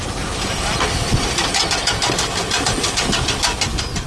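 Birds calling in the open: a quick run of short, sharp chirps starting about a second in, faint over quiet field ambience.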